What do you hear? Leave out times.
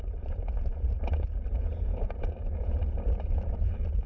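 Wind buffeting the microphone of a handlebar-mounted camera as a cyclocross bike rides over bumpy, muddy grass, with a steady low rumble and scattered knocks and rattles from the bike.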